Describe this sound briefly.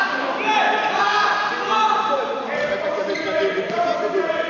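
Voices shouting in a large, echoing sports hall, with a handball bouncing on the court floor.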